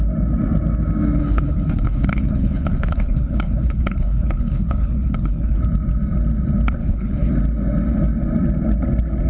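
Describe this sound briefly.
Wind rushing over a bike-mounted GoPro Hero 3 during a fast mountain-bike descent, with steady tyre noise on asphalt and scattered rattles and knocks from the bike over bumps.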